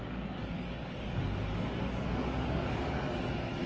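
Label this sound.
backhoe loader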